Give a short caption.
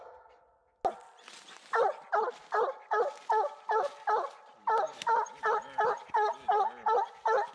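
Redtick coonhound barking treed at a raccoon up the tree.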